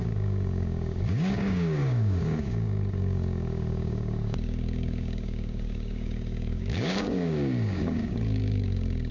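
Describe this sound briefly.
Porsche 718 Cayman GT4 RS's naturally aspirated flat-six, breathing through a catless valvetronic exhaust with the valves open, blipped repeatedly.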